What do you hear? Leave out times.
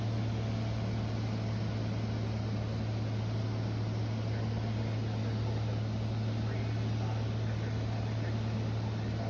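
Cabin noise of a small high-wing propeller airplane in flight: the engine and propeller give a steady low drone over a constant rushing hiss.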